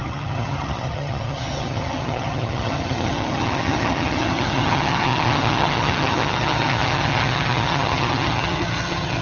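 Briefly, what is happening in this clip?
A fire engine's diesel engine and tyres passing close by, growing louder.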